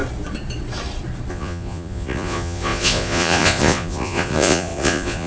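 Metal tire irons clinking and knocking against a dirt bike wheel rim as the tire bead is levered back out. It starts quiet, then there are several sharp clinks and knocks over the last three seconds.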